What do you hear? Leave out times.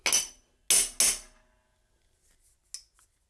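Sharp metallic hammer taps on a small punch, in scattered groups of one to three strikes, beating a retaining pin out of an American 747 padlock, with duller handling knocks in between.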